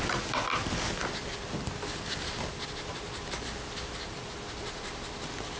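Three or four quick clicks about half a second in, as pencils and a brush are handled on a plastic palette tray, then faint light scratching of a fine brush on watercolour paper.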